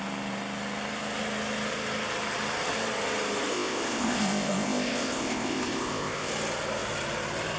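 Semi truck's diesel engine running flat out under load while pulling a sled, its note holding steady and then dropping in pitch about halfway through as the load builds and the engine is pulled down.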